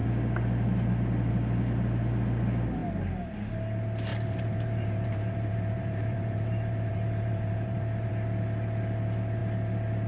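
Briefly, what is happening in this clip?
Hyundai HX85A excavator's diesel engine running steadily, heard from inside the cab.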